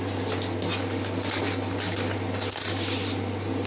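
Plastic snack wrapper crinkling and paper rustling as a packet is handled and picked open, in short scattered crackles with a louder one about three seconds in, over a steady low hum.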